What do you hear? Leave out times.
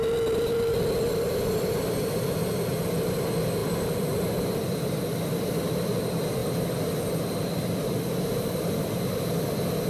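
F-16C Block 52 Fighting Falcon's turbofan engine running at idle on the ramp: a loud steady jet roar with high whistling whine tones.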